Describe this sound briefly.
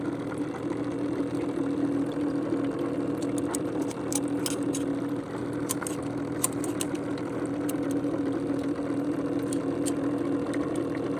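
A small engine running steadily at idle, an even hum that does not change.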